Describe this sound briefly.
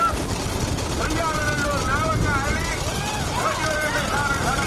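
Men's voices shouting over a low rumble.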